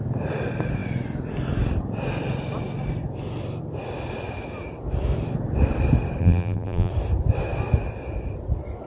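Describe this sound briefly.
Wind rumbling on a phone's microphone, with scattered rustles and small knocks.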